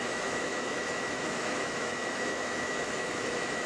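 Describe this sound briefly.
Hair dryer running steadily, a constant rush of air with a steady high-pitched whine, blowing hot air to tack heat-transfer vinyl onto a metal tumbler.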